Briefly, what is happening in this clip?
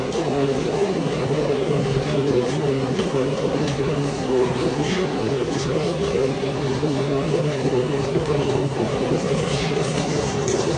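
A steady mechanical hum runs throughout.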